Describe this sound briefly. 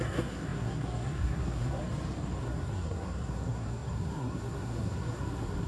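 Steady low outdoor rumble with scattered faint ticks and a thin, steady high whine above it.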